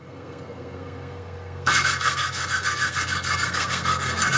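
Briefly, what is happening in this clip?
Chipping hammer knocking slag off a fresh stick-weld bead on steel.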